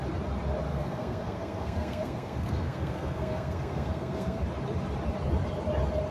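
Interior sound of a moving city bus: a steady low engine and road rumble with a constant whine over it.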